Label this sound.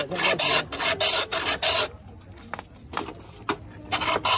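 ice shaver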